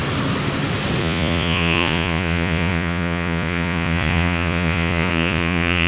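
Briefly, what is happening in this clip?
Steady road traffic.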